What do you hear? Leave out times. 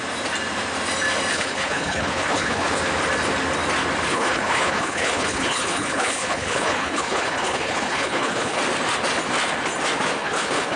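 VIA Rail P42 Genesis diesel locomotive hauling HEP-II passenger cars out at low speed over the station throat's switches. The wheels and rails make a steady running noise, with thin high squeals from the wheel flanges on the curves and clicking over the rail joints and frogs.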